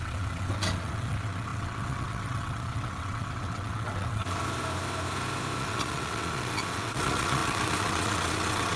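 Sonalika tractor's diesel engine running steadily, heard from the driver's seat, with a brief click about half a second in.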